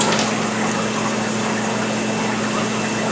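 Liquid poured in a thin stream over ice into a plastic cup, a steady soft trickle, over a constant low hum.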